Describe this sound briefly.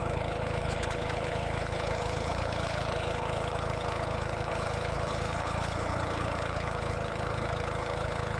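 Motor of a long wooden river boat running steadily underway.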